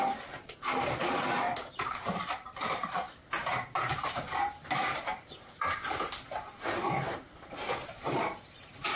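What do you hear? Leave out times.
Irregular scraping and scooping strokes of wet plaster: a trowel taking plaster off a hand-held board and spreading it across a mud wall, with plaster scooped from a plastic basin.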